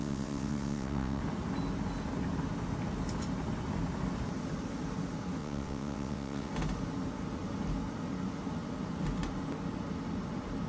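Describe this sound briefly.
Pot of beef, kelp and green onion at a hard boil on an induction cooktop: a steady, loud rushing bubble, with a few light clicks of chopsticks against the pot.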